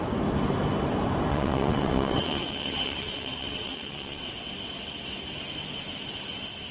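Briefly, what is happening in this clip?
E5-series Shinkansen train pulling in and slowing, with a low rumble.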